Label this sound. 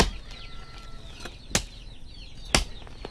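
chopping, poultry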